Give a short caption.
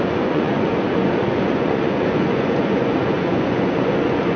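Cabin noise of an Airbus A319 landing.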